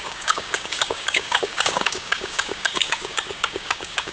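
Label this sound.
humming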